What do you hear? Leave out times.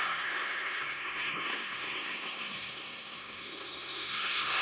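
Milk poured onto a freshly heated clay pot holding coffee powder, hissing and bubbling as it boils up and foams over into the cup.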